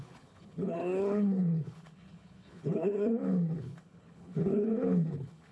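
Male African lion roaring in a territorial bout: a series of long, deep calls about every two seconds, each rising and then falling in pitch.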